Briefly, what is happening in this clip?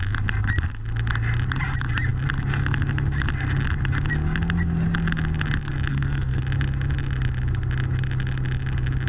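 Side-by-side UTV engine running as the machine drives a rough trail, with rattling and knocking from the cab and a brief rise and fall in engine pitch.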